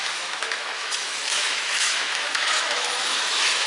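Ice hockey play: skates scraping on the ice with scattered sharp clicks and taps of sticks and puck.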